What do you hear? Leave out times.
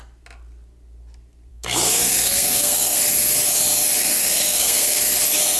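A few light clicks and rattles.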